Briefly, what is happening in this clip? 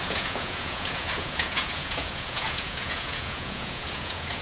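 Hail falling on a lawn and patio: a steady hiss of the storm with many sharp clicks of individual hailstones striking.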